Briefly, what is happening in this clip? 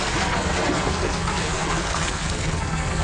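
Seawater sloshing and trickling among the concrete tetrapods of a breakwater, a steady wash with no clear rhythm.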